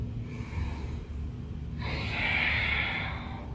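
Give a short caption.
A woman breathing audibly in time with her yoga movements: about five soft, hissing breaths.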